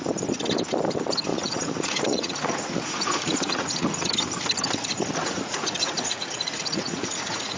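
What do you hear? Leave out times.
A pony's hooves clip-clopping on a sandy track as it pulls a horse-drawn cart, with the cart rattling along behind.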